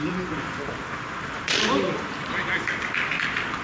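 A pitched baseball meets the plate with one sharp crack about one and a half seconds in, the loudest sound here, followed by players' voices and a few lighter clicks near the end.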